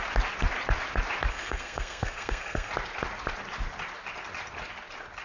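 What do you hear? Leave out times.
Audience applause, with one person clapping close to the microphone.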